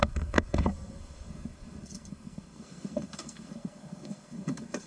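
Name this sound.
handling noise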